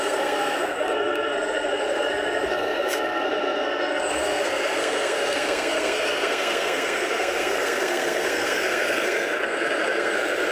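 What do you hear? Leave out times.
A 1/14 scale RC hydraulic track loader running steadily, its electric motors and hydraulic pump giving a mechanical drone with a thin high whine and occasional sharp clicks.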